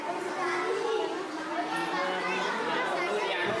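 Indistinct chatter of several overlapping voices, children's voices among them.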